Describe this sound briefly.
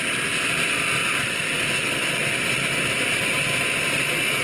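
Onboard sound of a touring motorcycle being ridden: steady wind rush over the microphone with the engine running underneath.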